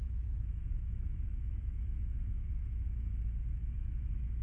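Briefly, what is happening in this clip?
Grob 109A motorglider's engine and propeller droning steadily, heard from inside the cockpit.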